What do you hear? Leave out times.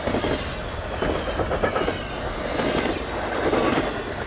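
Double-stack container train's loaded well cars rolling past, steel wheels clicking over the rail joints in an even rhythm over a continuous rumble that swells and eases as the cars go by.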